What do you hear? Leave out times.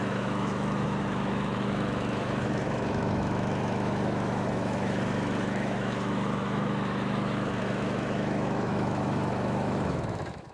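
Masport 18-inch rotary lawn mower engine running steadily just after catching on a new ignition coil, sounding a bit knocky, which the owner puts down to the mower's blades knocking about underneath rather than the engine.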